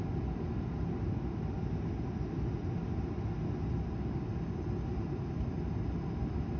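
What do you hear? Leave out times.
Airliner turbofan engine and rushing airflow heard from inside the cabin beside the engine in flight: a loud, steady low roar with a faint hum above it.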